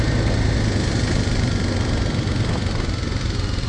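Kawasaki dirt bike engine running steadily.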